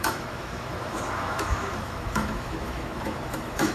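A screwdriver clicking and tapping against the plastic top and fittings of a bug zapper while parts are worked into place: a handful of sharp, irregular clicks, the loudest near the end.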